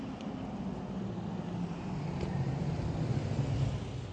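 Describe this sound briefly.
Street traffic noise.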